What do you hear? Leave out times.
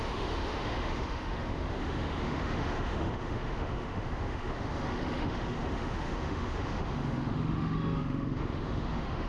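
Steady traffic noise from a moving motor scooter: its own small engine running, along with road noise and the engines of the surrounding cars, autorickshaws and motorcycles.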